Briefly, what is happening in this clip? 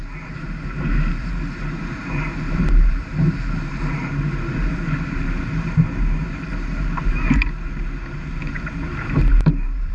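Wind on the microphone and water rushing along the hull of a J/70 sailboat sailing downwind at 13 to 14 knots: a loud, steady rushing noise with a steady hum beneath it and several brief louder hits.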